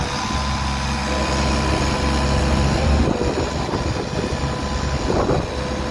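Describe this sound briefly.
Yanmar diesel engine of a Thwaites Mach 201 high-tip dumper running while the skip is raised, tipped and lowered.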